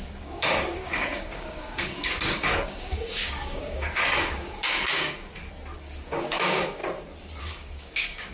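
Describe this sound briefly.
Plastic toilet seat and lid being handled on a ceramic toilet bowl: irregular knocks and clacks.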